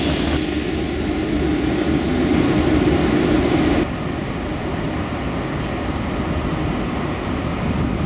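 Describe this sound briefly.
ICE 3 electric high-speed train rolling in along the platform as it brakes.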